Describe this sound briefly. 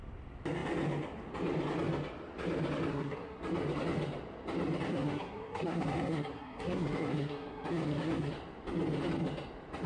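Tokaido Line E231 series electric commuter train running along the tracks.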